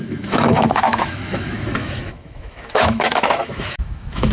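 Car tyre rolling over and crushing plastic toys: a burst of sharp cracks and crunches about half a second in, another sudden one about three seconds in, and a denser crackling near the end as a pile of plastic eggs gives way.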